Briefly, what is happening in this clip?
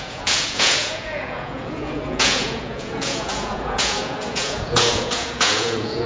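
Fireworks going off.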